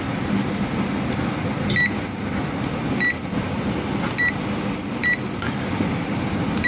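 Key beeps of a ZOYI ZT-R02 thermal imaging multimeter as its buttons are pressed to cycle through the colour palettes: five short, high beeps at uneven intervals of about a second. A steady low hum runs underneath.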